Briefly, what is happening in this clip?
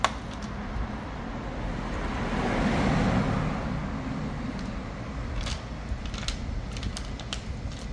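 Scattered light clicks and taps of a lithium battery cell and tools being handled for a bend test.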